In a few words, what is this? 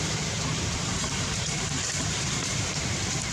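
ambience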